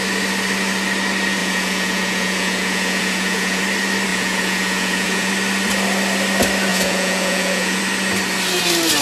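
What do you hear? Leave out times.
Bella centrifugal juicer's electric motor running with a steady hum.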